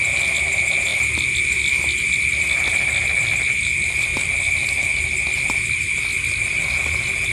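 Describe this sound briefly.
Chorus of night insects: a steady high-pitched shrill with a faster pulsing trill above it.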